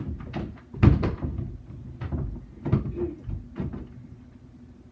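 A series of knocks and thumps in a room, the loudest about a second in, then several quieter ones over the next three seconds, like doors or cupboards being handled.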